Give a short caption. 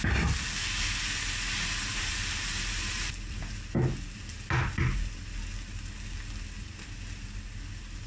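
Shredded cabbage and peppers sizzling in a non-stick frying pan, loudly while the glass lid comes off.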